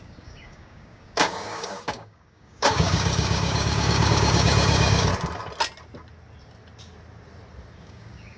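Electric starter cranking a 1975 Mercury 850 four-cylinder two-stroke outboard for a compression test: a short crank of under a second, then a longer rhythmic crank of about two and a half seconds, and a sharp click just after. The gauge on cylinder #2 reads 173 psi, compression the owner calls really good.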